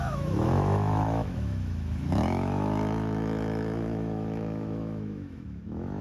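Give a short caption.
Can-Am Maverick Sport X mr 1000R side-by-side's V-twin engine revving hard again and again, its pitch climbing and dropping with each throttle pull.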